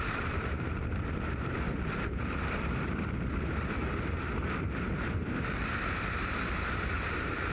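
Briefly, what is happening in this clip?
Loud, steady rush of freefall wind over the microphone of a skydiver's helmet-mounted camera.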